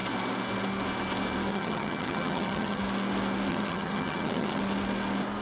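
Countertop blender running at a steady speed with an even hum, blending an açaí, banana and water shake to a smooth liquid.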